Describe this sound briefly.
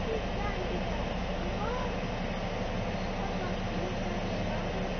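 Diesel engine of heavy construction machinery running steadily at a constant low hum while a 12-tonne pump shaft hangs from it and is lowered.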